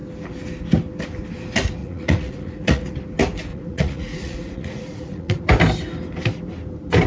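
A series of about eight sharp knocks and clacks, unevenly spaced, the loudest near the middle with a short scrape after it, over the steady hum of a running fan heater.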